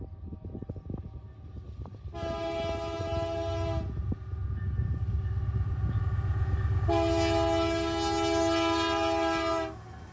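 Canadian Pacific GE AC4400CW diesel-electric locomotive approaching and passing, its engine rumble growing louder. It sounds its multi-chime air horn twice: a short blast about two and a half seconds in, then a longer, louder one that cuts off about nine and a half seconds in.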